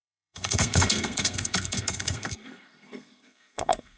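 Rapid typing on a computer keyboard: a dense, uneven run of key clicks lasting about two seconds, followed near the end by two short, sharp clicks.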